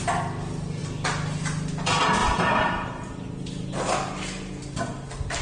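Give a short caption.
Repeated scraping strokes of a hand tool working over mortar and tile.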